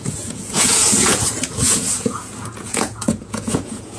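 Cardboard box flaps and foam packing being handled by hand: dry scraping and rustling in several short, irregular bursts.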